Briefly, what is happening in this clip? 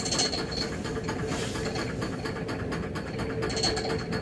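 Steady low hum of running lab equipment over faint room noise.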